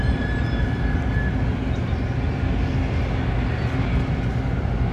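Steady low diesel engine rumble from a tugboat working alongside a container ship. A faint high tone fades out about a second in.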